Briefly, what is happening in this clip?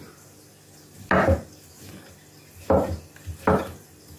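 A cleaver knocking down onto a wooden cutting board as a mushroom is sliced: seven sharp chops, the first two well apart.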